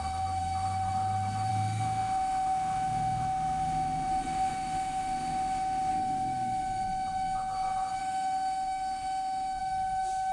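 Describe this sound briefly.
Fire engine's warning siren sounding one continuous steady tone, heard from inside the cab. Under it the truck's engine rises in pitch several times as it accelerates through the gears.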